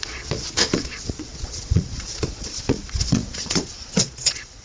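A run of irregular light knocks and clicks, a dozen or so, from objects being handled close to the microphone.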